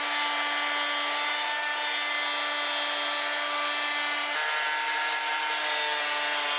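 Electric router with a 1/4-inch slot-cutting bit running steadily as it cuts a slot along the edge of a 2x10 board, a steady whine. About halfway through the tone shifts, and its pitch rises slightly near the end.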